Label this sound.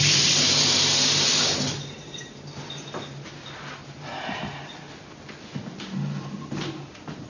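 water tap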